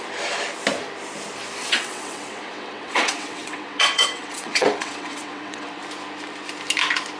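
Eggs knocked against the rim of a glass mixing bowl: a scattering of sharp clinks and knocks, the loudest cluster about four to five seconds in, over a faint steady hum.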